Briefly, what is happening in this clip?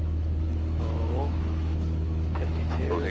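Single-engine light aircraft's carbureted piston engine and propeller running steadily at full takeoff power through the takeoff roll, rotation and initial climb, a loud low drone heard inside the cabin.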